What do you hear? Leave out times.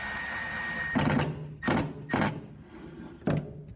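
Cordless impact driver driving a screw into a wooden birdhouse panel.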